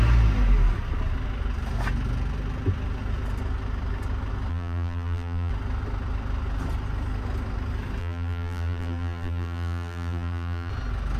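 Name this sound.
truck engine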